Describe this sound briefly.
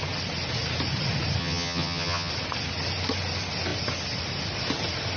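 Night insect chorus: a steady, high-pitched, finely pulsing trill of crickets over a low background hum, with a few faint ticks.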